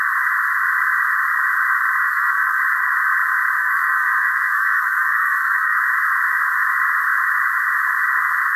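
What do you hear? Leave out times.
Shortwave receiver audio from SDR radios tuned to the 14.070 MHz PSK31 calling frequency: steady hiss in a narrow band.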